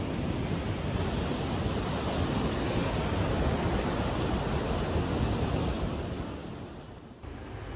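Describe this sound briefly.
Ocean surf breaking and washing up a sandy beach, a steady rushing noise.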